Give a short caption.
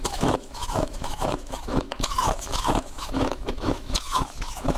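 Freezer frost being bitten and chewed close to a clip-on microphone: a dense, continuous run of loud, crisp crunches as the packed frost breaks between the teeth, with some scraping of the frost chunk in the hands.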